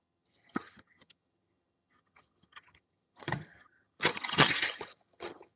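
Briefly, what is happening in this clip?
Trading cards in plastic sleeves and rigid top loaders being handled, short rustles and crackles of plastic.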